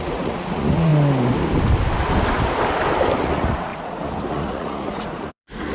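Small sea waves washing and breaking over a rocky shoreline, with wind buffeting the microphone; the wash swells about two seconds in. The sound cuts out for a moment near the end.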